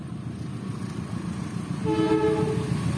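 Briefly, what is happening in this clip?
KAI diesel locomotive and passenger train approaching and passing close by. The rumble builds steadily.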